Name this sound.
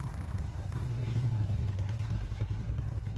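motorcycle exhaust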